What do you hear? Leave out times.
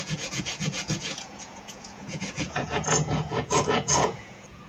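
A small hand file scraped back and forth between the cooling fins of a pocket bike engine's cylinder, in quick, even strokes. It comes in two bouts.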